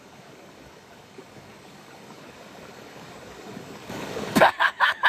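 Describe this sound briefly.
Steady rush of a mountain stream and small waterfall.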